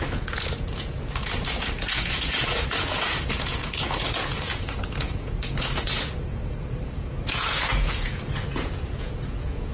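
Foil wrapper of a trading-card pack crinkling and tearing as it is ripped open by hand. A quick run of crackles lasts about six seconds, with one more short crinkle about seven and a half seconds in.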